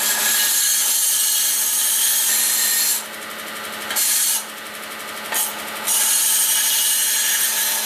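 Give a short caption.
Clunks and knocks of a steel exhaust tube being set and clamped in a metal-cutting chop saw.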